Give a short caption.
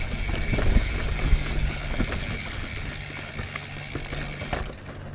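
Mountain bike setting off and rolling down a rocky dirt trail: the freehub clicking as it coasts, with tyres crunching over loose stones and the bike rattling over the rocks.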